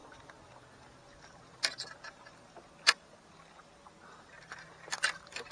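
Handling noises from a freshly landed largemouth bass and its lure: a few sharp clicks and knocks, the loudest a little past halfway, then a short cluster of clicks near the end.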